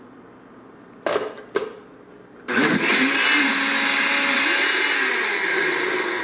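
Two short knocks, then a countertop blender starts about two and a half seconds in and runs steadily, blending a blueberry and kale smoothie with peanut butter just added; its motor note dips partway through.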